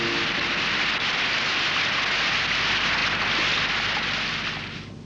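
A steady, even hiss of noise, fading out about five seconds in.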